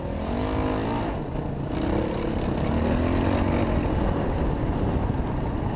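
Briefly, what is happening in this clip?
Dirt bike engines revving, their pitch rising and falling over and over as the bikes ride over sand.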